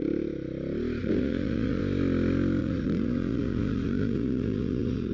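Dirt bike engine revving as the bike pulls away, cutting in suddenly and rising and dipping in pitch with the throttle.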